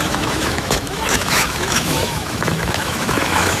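Ice skates scraping and gliding over ice, with a sharp click about a second in and voices of other skaters in the background.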